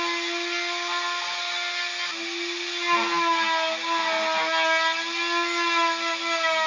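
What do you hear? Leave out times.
Makita M3600 electric router running at full speed with a steady high whine.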